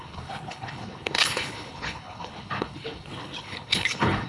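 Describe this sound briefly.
Pruning shears snipping through the woody roots of a collected bonsai tree.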